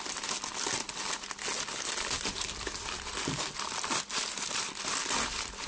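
Crumpled paper wrapping crinkling and rustling as hands pull it off a toy, a dense run of irregular crackles.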